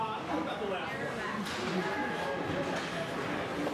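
Spectators' voices calling out and talking over one another, echoing in an indoor ice rink, with one sharp knock about one and a half seconds in.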